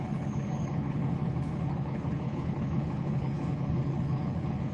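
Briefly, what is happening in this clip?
Cummins ISL9 diesel engine of a 2011 NABI 40-SFW transit bus heard on board, running with a steady drone.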